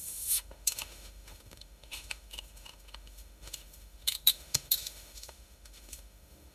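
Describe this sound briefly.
A stainless steel axe-pendant bottle opener and its chain clink against a beer bottle's crown cap in light metallic clicks. Short hisses come as the cap is levered.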